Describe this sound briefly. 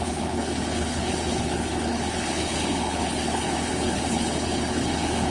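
Kubota engine of a homemade crawler rotary tiller running steadily as the machine drives its rubber tracks through wet paddy mud.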